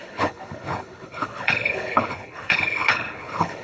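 Homemade spring-resistance exercise machine worked by hand: its iron pipe bars and garage door spring give several sharp metallic clicks and clinks with some rubbing and scraping, the loudest in the second half.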